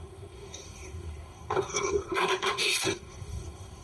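Hand rubbing and shifting its grip on the wooden handle of a knife: a short run of scraping rubs about halfway through, the last one the loudest.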